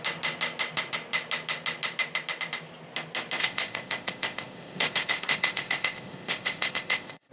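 Rapid ratchet-like mechanical clicking, about eight sharp clicks a second, in four runs broken by short pauses.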